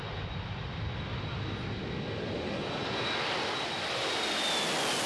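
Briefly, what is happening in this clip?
Airbus A321 twin jet engines at full takeoff thrust: a steady heavy rumble with a thin high fan whine as the airliner rolls towards the microphone.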